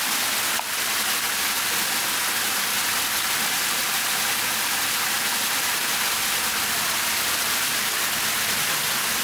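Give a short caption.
Fountain water splashing steadily: a ring of small arcing jets and water falling from an upper bowl into the basin.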